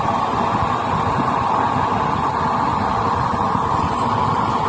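Improvised waste-oil stove running: a blower forces air through the burner's drilled pipe into the flame, making a steady rushing noise.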